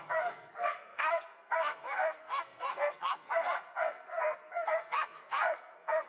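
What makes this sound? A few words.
dog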